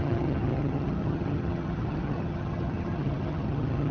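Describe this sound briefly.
BMW R1200GS boxer-twin motorcycle engine running on the move, its note rising and falling several times with throttle and gear changes.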